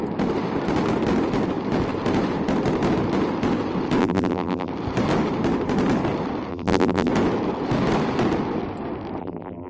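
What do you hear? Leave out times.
Aerial fireworks shells bursting overhead.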